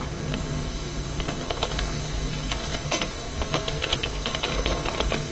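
Typing on a computer keyboard: irregular keystrokes with short pauses, one louder key about three seconds in, over a steady low hum.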